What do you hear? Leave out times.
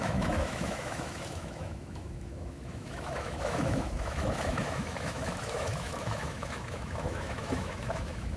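A swimmer jumping into a swimming pool.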